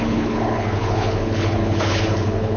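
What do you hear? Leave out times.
An engine running steadily at low speed, its pitch wavering slightly.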